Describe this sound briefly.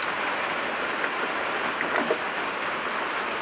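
A steady rushing hiss, with a few small metallic clicks and ticks from a screwdriver backing out the screws of a tractor's plastic tail-light housing and the loose screws being handled.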